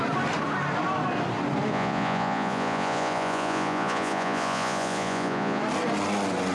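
Several old banger cars' engines running and revving together, their pitches rising and falling across one another, with a few brief knocks around the middle.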